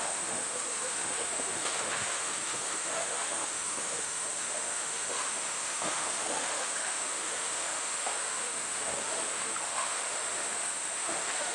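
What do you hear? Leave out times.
Water sloshing and splashing as a polar bear pushes and rolls a plastic drum through the shallow edge of its pool, over a steady high-pitched drone.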